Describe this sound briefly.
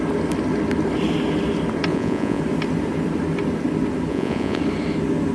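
Hot steel knife blade quenching in a tube of preheated oil: the oil bubbling and crackling, with sharp pops scattered through, over a steady low rumble.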